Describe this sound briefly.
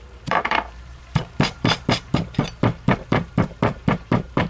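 Stone pestle pounding in a stone mortar, crushing salt into the pepper-sauce ingredients: a few quick strikes.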